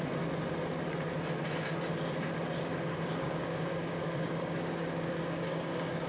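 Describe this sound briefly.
Microwave oven running with light bulbs inside: a steady electrical hum with a few sharp clicks.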